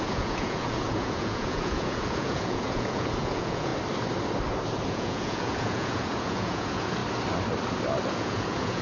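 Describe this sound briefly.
Small cascade in a mountain creek pouring into a rock pool: a steady rush of water that begins suddenly and holds even.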